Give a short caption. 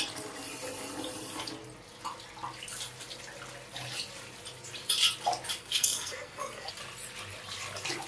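Kitchen tap running into a sink while dishes are washed by hand.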